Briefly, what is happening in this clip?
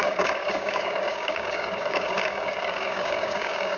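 Mountain bike rolling over a rough, leaf-covered dirt trail: a steady rattle and clatter of the bike's chain and frame.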